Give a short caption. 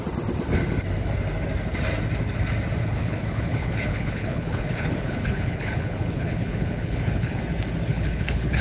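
Small river boat's (kato) engine running steadily as the boat crosses the river.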